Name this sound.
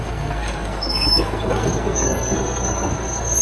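diesel locomotive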